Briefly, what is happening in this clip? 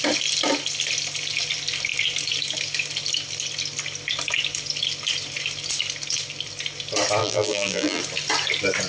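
Garlic cloves and mustard seeds frying in hot oil in a non-stick wok: a steady sizzle full of sharp crackles and pops as the mustard seeds heat, with a spatula knocking and stirring in the pan a few times.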